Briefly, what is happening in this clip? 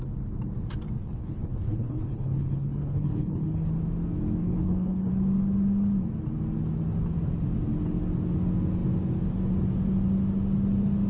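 Peugeot 508 PSE plug-in hybrid's 1.6-litre turbo four-cylinder petrol engine under way with steady road rumble.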